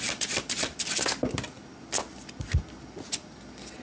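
Deck of oracle cards being shuffled by hand: a quick run of card snaps for about a second and a half, then a few single taps.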